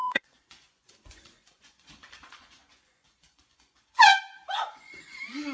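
A short steady bleep just after the start. Then, about four seconds in, a sudden very loud, high-pitched sound lasting about half a second, in two parts, followed by voices.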